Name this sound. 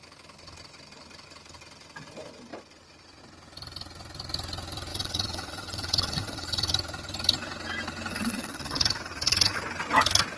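tractor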